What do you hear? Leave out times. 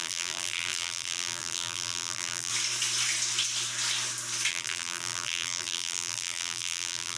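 Shower water running from a showerhead and splashing: a steady, flickering rush, with a constant low hum underneath.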